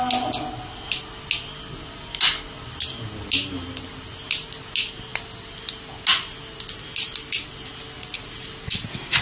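A series of short, sharp, irregular clicks, about two a second, which stop shortly before the end.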